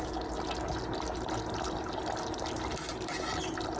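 Water running from a kitchen tap and splashing into a stainless-steel sink, a steady hiss full of small patters, with a faint steady hum underneath.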